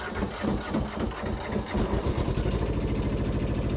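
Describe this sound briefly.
Mini excavator's diesel engine being started.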